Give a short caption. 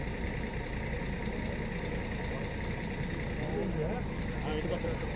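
A steady engine rumble runs throughout.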